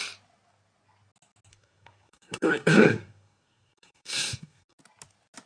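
A man clears his throat once about two and a half seconds in, with a short breath before and after it. A few faint clicks follow near the end.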